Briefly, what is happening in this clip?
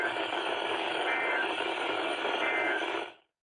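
A NOAA weather alert radio plays the hissy tail of a broadcast with three short data-tone bursts.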